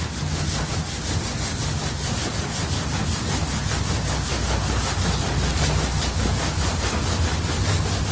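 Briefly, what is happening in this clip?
Dry powdered cleanser (Ajax mixed with baking soda) shaken and sifting out of a stainless steel bowl onto a powder-covered surface: a steady gritty rubbing hiss of fine grains.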